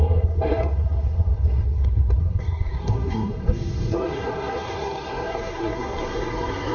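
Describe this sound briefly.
CSX freight locomotive's air horn blowing for a grade crossing.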